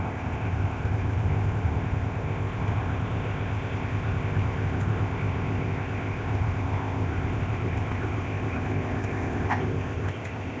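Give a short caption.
GE GEA-class diesel-electric locomotive No. 4532 pulling a passenger train away from the station.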